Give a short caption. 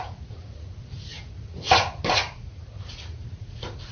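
Metal taping knife scraping along a plasterboard corner, pressing paper tape into wet plaster.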